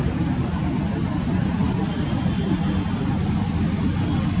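Airbus A320 jet engines heard from a distance as a steady low rumble while the airliner rolls out along the runway after landing.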